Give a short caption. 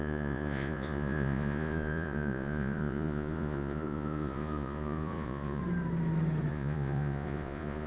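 MAN Lion's City Hybrid bus under way, heard from inside.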